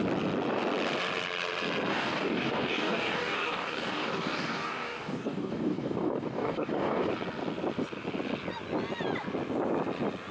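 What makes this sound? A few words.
propeller aircraft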